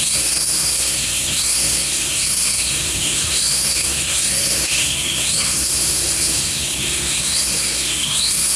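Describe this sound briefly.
Small coaxial RC toy helicopter's electric rotor motors whining in flight, the high pitch rising and falling in quick repeated waves as the throttle shifts.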